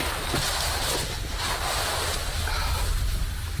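Ultralight monofilament hammock fabric rustling in irregular bursts as a person shifts across it, over a steady low rumble of wind on the microphone.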